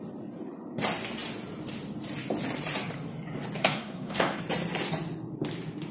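Footsteps on a hard floor, scuffing and crunching over plaster grit, starting about a second in and going on at roughly two steps a second.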